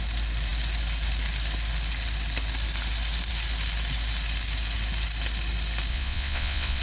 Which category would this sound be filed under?
Sound effects > Objects / House appliances